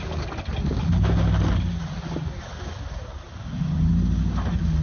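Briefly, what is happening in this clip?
Jeep Wrangler TJ engine revving up and down in repeated bursts as it crawls through axle-twister dips, with wind buffeting the microphone.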